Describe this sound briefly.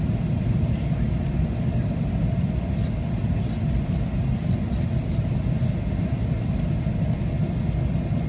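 Steady low rumble inside the cabin of a McDonnell Douglas MD-88 airliner descending on approach: rushing airflow and its rear-mounted Pratt & Whitney JT8D turbofans. A faint steady high whine sits above it, with a few light clicks.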